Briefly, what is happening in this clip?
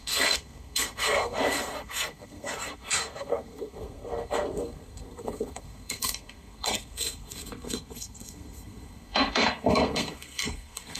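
Paintbrush scrubbing and stroking over sketchbook paper.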